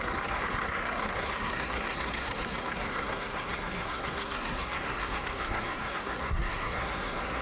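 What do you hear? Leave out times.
An engine running steadily out of sight.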